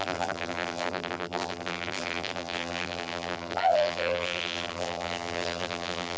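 Outdoor background of people talking at a distance. About halfway through comes one brief, louder sound that falls in pitch.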